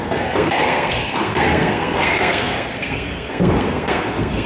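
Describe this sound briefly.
A squash rally.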